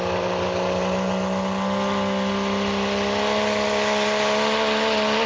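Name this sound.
diesel truck engine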